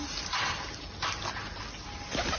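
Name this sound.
pigeon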